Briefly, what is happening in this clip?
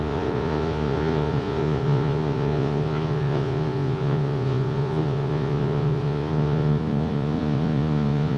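Engine of a coaching launch running at a steady speed, its pitch holding level throughout.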